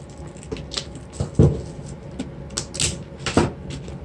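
Hands unwrapping and handling a metal Blu-ray steelbook case: scattered light clicks, taps and plastic crinkles. The loudest tap comes about one and a half seconds in.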